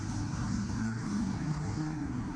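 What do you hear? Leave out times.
Race-prepared BMW E36's engine at full throttle, heard from inside its stripped cabin. The revs climb through the gears, drop at each shift, and fall away under braking before it pulls hard again.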